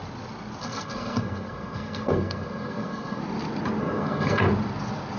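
A sand-filled metal molding flask being flipped over and handled on a wooden molding bench. Quiet handling noise is broken by two sharp knocks, one about two seconds in and one near the end.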